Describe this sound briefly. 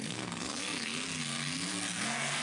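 Mud racing buggy's engine revving hard, its pitch climbing and falling again and again as the driver works the throttle.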